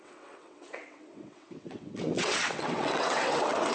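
A sliding glass patio door rolling open along its track: a rushing, scraping slide that starts about two seconds in and grows loud near the end.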